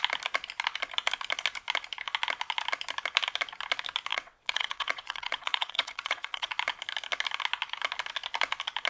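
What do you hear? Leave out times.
Fast, continuous typing on a 60% mechanical keyboard fitted with Thic Thock Marshmallow linear switches (nylon housing, progressive spring), lubed with Krytox 205g0: smooth keystrokes free of spring ping and scratchiness, with a few brief pauses.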